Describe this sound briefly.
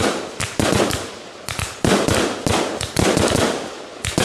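Consumer fireworks going off: comets launching and small aerial shells bursting in a run of sharp bangs.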